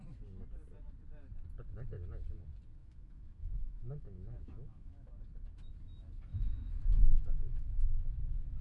tokyo, airport, bus transit
Inside the airport transit bus. First bus sound while driving, then a stop ans some announcement outside and then another announcement while driving again.
international city scapes - topographic field recordings and social ambiences